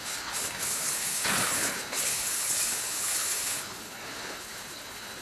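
Aerosol hairspray hissing from a can: two short puffs, then a longer spray of about three seconds with one brief break. A short handling knock comes about a second in.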